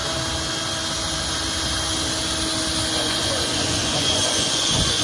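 Cordless drill running steadily under load, its 6 mm Bic Tool Gekko twist bit cutting into a stainless steel plate, with a steady motor whine over the grinding of the cut.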